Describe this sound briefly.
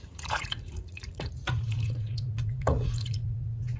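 Wooden spoon stirring broth, beef roast and vegetables in a stainless steel stock pot: quiet sloshing and dripping of liquid with irregular knocks and clicks.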